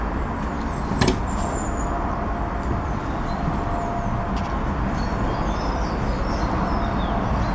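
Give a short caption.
Outdoor background sound: a steady hum of distant traffic with small birds chirping now and then.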